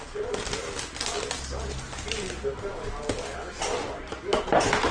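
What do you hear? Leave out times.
Handling noises as a trading-card hobby box is opened: scattered clicks and rustles of cardboard and plastic.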